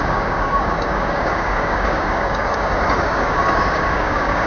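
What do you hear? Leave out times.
Steady running noise inside a moving passenger train's carriage, with a few faint light clicks over it.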